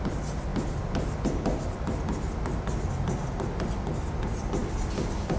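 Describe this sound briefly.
Marker writing on a whiteboard: a quick run of short scratches and taps as the letters are written.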